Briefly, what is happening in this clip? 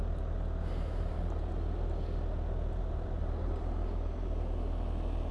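Portable 12-volt electric air compressor running steadily as it inflates a repaired tubeless scooter tyre up to about 30 PSI.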